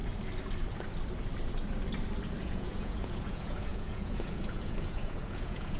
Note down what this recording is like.
H4n Zoom, walk through old city over Wettsteinbrücke and then left